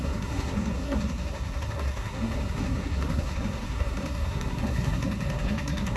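Vehicle engine idling steadily close by in stopped traffic, a low, even putter.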